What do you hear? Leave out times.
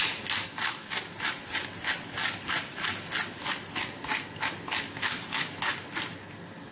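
Hand pepper mill grinding black pepper.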